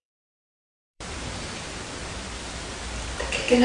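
Dead silence, then about a second in a steady hiss with a low hum cuts in suddenly: the background noise of a recording starting. Near the end a voice begins speaking.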